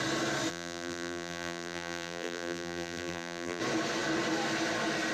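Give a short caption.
Angle grinder running steadily under load, grinding the 10 mm steel of a boat's engine beds: a continuous motor whine over a hiss, with no pauses.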